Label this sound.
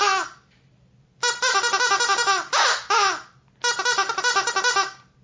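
squeaky toy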